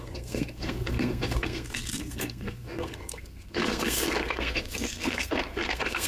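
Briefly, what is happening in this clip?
Chewing and eating sounds of chocolate layer cake, a dense run of small clicks and wet smacks, with wooden chopsticks cutting into the soft cake.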